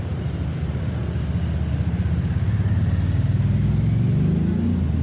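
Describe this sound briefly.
Diesel train engine running close by with a low, pulsing note.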